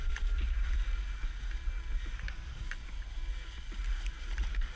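Snowboard gliding over groomed snow: a steady low rumble of the board on the snow and wind on the camera's microphone, with scattered small ticks.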